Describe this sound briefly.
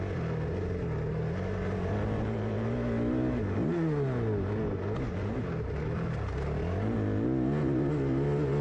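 Motocross dirt bike engines revving hard, the engine pitch climbing and falling over and over as the throttle is opened and shut through the jumps, with more than one bike heard at times.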